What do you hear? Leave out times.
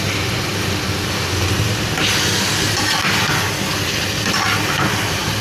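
Chicken karahi sizzling in the pan as cream is stirred in, with a slotted metal spatula scraping and clicking against the pan.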